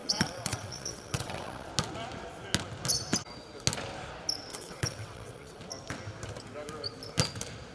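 Several basketballs bouncing irregularly on a hardwood court, with short high sneaker squeaks in between, echoing in a large empty arena.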